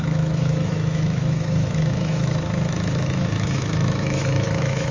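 A small engine running steadily, a constant hum that neither rises nor falls.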